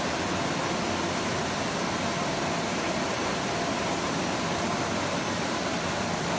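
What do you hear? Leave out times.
Large bed-type milling machine running, a steady loud rushing noise with no change in pitch or level.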